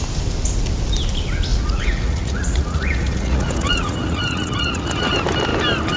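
A flock of gulls calling: scattered short cries at first, thickening about three and a half seconds in into a dense chorus of overlapping, repeated calls.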